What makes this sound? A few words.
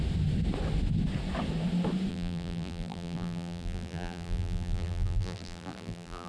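wind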